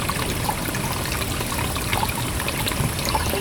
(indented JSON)
{
  "title": "Lane TaoMi, Puli Township - The sound of water",
  "date": "2015-06-10 12:20:00",
  "description": "The sound of water, Bird calls\nZoom H2n MS+XY",
  "latitude": "23.94",
  "longitude": "120.93",
  "altitude": "471",
  "timezone": "Asia/Taipei"
}